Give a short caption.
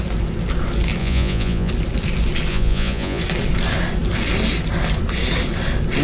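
Plastic wrap crinkling and rustling on and off as it is handled and pressed against a face.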